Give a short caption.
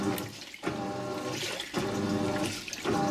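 Haier top-load washing machine agitating a heavy, overloaded load of towels in water: the wash plate drives back and forth in quick, even strokes, the motor humming on each stroke over steady water sloshing.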